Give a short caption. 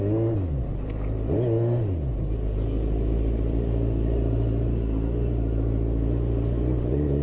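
Kawasaki Z1000's inline-four engine running as the motorcycle pulls away and rides through the gears.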